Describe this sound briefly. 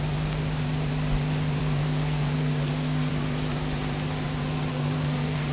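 Steady low electrical hum with an even hiss over it: the background noise of a worn VHS soundtrack, with no other sound.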